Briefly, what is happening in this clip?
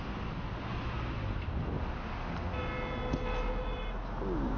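Road traffic rumbling past on a busy street.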